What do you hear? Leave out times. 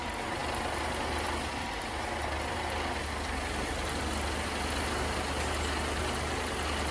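Scania G360 truck's diesel engine running steadily, driving the hydraulic pump while the HMF loader crane unfolds and telescopes its boom out, with a faint steady hydraulic whine.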